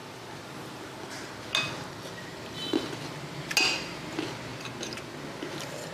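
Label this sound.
spoon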